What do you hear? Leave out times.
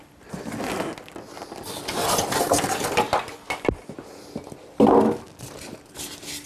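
Styrofoam packing and a cardboard box being handled: scraping and rustling as the foam is pulled out and moved.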